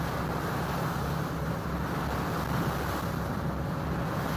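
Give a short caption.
Chao Phraya Express Boat's diesel engine running steadily under way, a loud, even drone.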